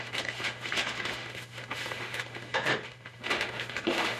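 Plastic poly mailer bag being pulled open and rummaged through: irregular rustling and crinkling of thin plastic, with a sharper crackle about three seconds in.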